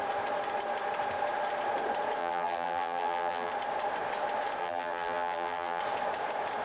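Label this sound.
electric locomotive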